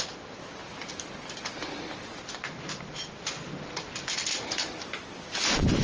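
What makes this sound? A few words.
macaw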